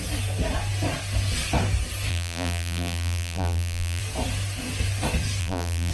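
Chicken pieces sizzling faintly in a wok while being stirred, with scattered light knocks of the utensil against the pan.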